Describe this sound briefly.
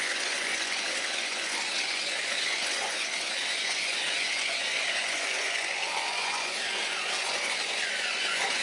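Corded electric polisher running steadily, its yellow foam pad buffing an epoxy resin and walnut tabletop coated with car polishing paste.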